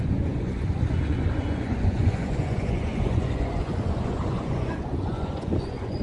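Wind buffeting the microphone of a handheld camera carried outdoors: a steady, uneven low rumble with a faint open-air background beneath it.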